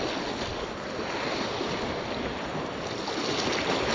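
Sea surf washing over shoreline rocks, a steady rushing noise, with wind buffeting the microphone.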